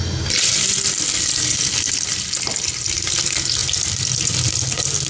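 Sliced onions hitting hot cooking oil in a pot: the oil suddenly starts sizzling about half a second in, then keeps frying steadily with many small crackles and pops.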